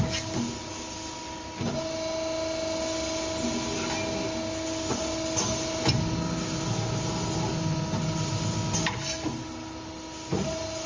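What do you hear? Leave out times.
Evaporator tube bending machine working on aluminium hairpin tubes. It gives a steady motor hum throughout.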